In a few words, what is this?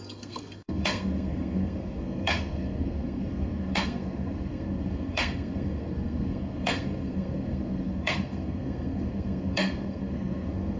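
metronome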